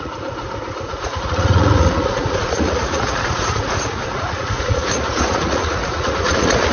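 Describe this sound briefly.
Motorcycle engine running as the bike is ridden.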